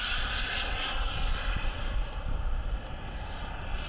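Turbine of a Boomerang Sprint radio-controlled model jet in flight overhead: a steady rushing whine that drifts up and down in pitch as the jet moves across the sky, over a low rumble.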